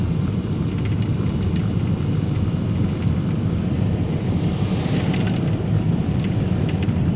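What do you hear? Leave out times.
Steady road and engine noise of a car driving uphill, heard inside the cabin, with a few brief clicks.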